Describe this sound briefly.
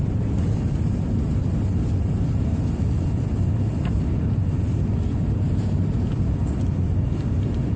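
Steady low rumble of an airliner's jet engines and rushing air, heard inside the passenger cabin during the climb just after takeoff.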